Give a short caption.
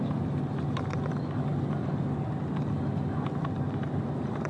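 Lorry being driven, heard from inside the cab: a steady low drone of engine and road noise.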